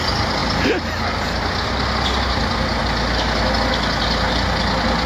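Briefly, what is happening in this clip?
MCW Metrorider minibus's diesel engine running steadily as the bus is driven slowly across the shed.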